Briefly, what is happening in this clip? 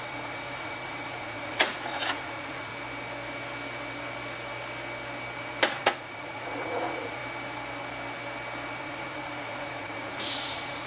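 Steady hum of a running TIG welding setup with a constant high whine, broken by sharp clicks and taps of the torch and small parts being handled at the steel bench.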